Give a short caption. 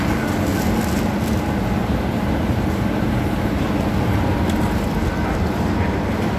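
Train station concourse ambience.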